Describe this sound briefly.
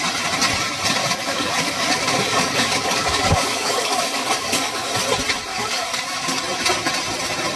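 Heavy hail falling: a dense, steady clatter of hailstones striking the ground and roofs, with a constant patter of sharp ticks.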